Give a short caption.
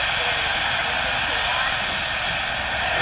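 Steady hiss of escaping steam from a steam engine, with faint voices underneath.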